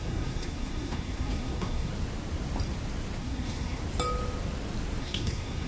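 Metal spoon tapping and clicking against a glass bowl of noodle soup: scattered light clicks, with one clear ringing clink about three and a half seconds in.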